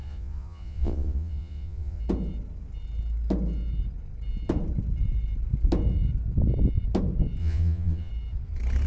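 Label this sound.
reversing alarm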